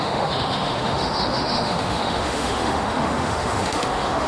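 Steady rush of flowing river water, with small birds chirping and singing high above it. One brief click about four seconds in.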